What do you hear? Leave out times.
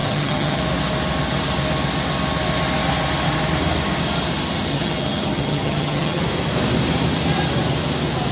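A steady, loud rushing roar that does not let up, with a few faint steady tones running under it.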